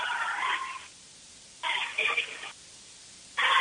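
Indistinct voices over a phone-quality broadcast line, heard in three short bursts about a second long each with near-silent gaps between them.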